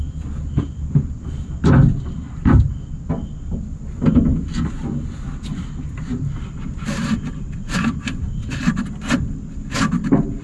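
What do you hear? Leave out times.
Scattered knocks, clicks and rustling of a hydraulic pilot hose being shoved through the hose loom under an excavator.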